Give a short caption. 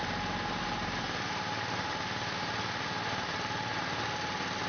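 Engine idling steadily, with a steady high whine over its rumble.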